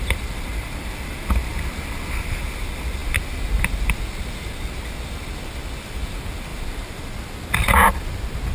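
A few small clicks over a quiet background, then one short, loud splash about seven and a half seconds in as a hand scoops a baby snapping turtle up out of shallow lake water.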